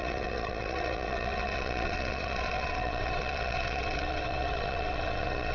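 Kubota L4701 tractor's four-cylinder diesel engine running steadily while the tractor drives with its front loader, heard from the operator's seat.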